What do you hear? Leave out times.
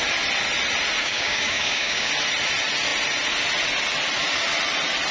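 Band sawmill running steadily, with the saw's hiss and whine carrying on throughout.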